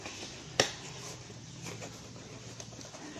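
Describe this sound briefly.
Handling of a cardboard model-kit box.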